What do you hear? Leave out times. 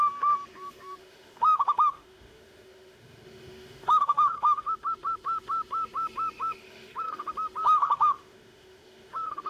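A big-voiced local zebra dove (perkutut) cooing.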